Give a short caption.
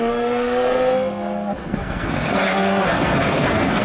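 Rally car engines at full stage pace, their pitch repeatedly dropping under braking and climbing again through the gears.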